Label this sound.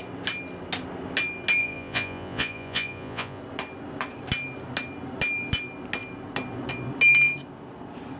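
hammer on anvil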